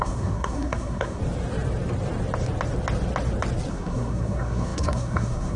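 Handwriting of equations: a run of sharp taps and short strokes from the writing tool, in small irregular clusters, over steady room hum.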